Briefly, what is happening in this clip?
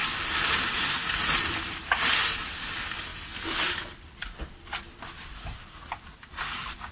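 Coarse salt pouring from a plastic bag onto meat in a plastic tray: a steady hiss of running grains with the bag crinkling.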